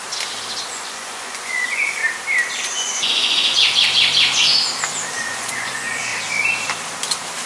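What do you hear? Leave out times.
Wild songbirds chirping and trilling over faint outdoor hiss.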